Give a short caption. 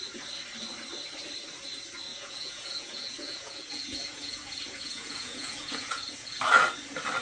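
Crickets chirping steadily in a high, pulsing trill, while a steel plastering trowel works wet cement render on a stove.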